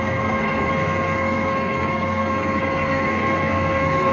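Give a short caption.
JK650 down-the-hole drill rig, with its built-in Atlas Copco air compressor, running steadily while drilling rock: loud unbroken machine noise with a constant high whine over it.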